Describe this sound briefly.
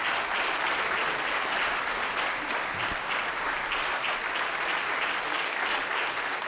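Audience applauding.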